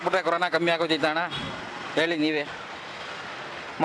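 A man speaking in short phrases, with steady street traffic noise filling the pauses.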